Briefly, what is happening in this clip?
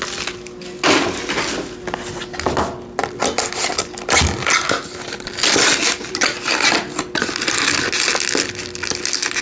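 Cardboard trading-card boxes being torn open and the packs' wrappers crinkling as they are pulled out and handled, in irregular bursts of tearing and rustling.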